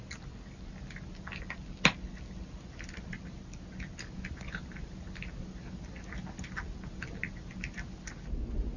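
Cat eating dry kibble from a bowl: faint, irregular small crunches as it chews, with one sharper click about one and a half seconds in.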